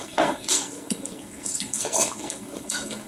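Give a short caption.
Sounds of eating at a table.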